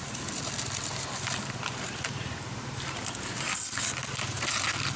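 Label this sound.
rooster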